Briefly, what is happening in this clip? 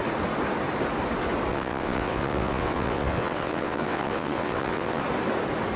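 Shallow rocky stream rushing steadily over stones and small riffles: a continuous, even sound of running water.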